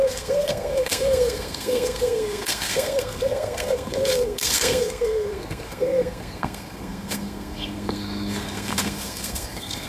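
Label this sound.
pigeon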